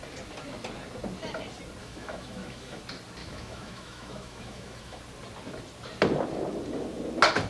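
Candlepin bowling-alley ambience: a low hum of the hall with faint scattered clicks. Near the end, a louder rumble starts, followed by a couple of sharp knocks as the small candlepin ball is delivered onto the lane.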